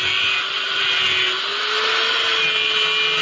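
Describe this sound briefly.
Angle grinder cutting through a tyre's steel bead wire, its motor speed repeatedly sagging and recovering as the disc is pressed into the cut, over a gritty grinding noise.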